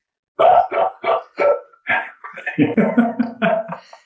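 Men laughing heartily over a video call: after a brief silence, a loud run of short ha-ha pulses about half a second in, then lower, longer laughter near the end.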